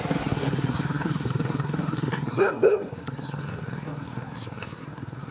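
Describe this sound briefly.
Dogs barking in short single barks.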